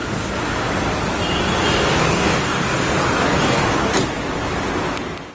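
Steady traffic and vehicle noise, with a single click about three and a half seconds in, fading out near the end.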